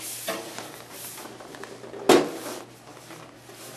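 Handling noise from a DVR recorder's metal case as it is moved and lowered, with a small knock about half a second in and one louder knock a little over two seconds in. A faint steady hum runs underneath.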